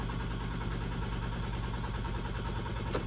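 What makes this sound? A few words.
car engine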